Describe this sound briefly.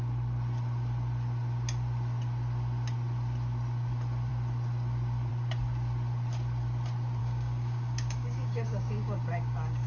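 Bacon frying in a pan, with scattered sharp pops and crackles.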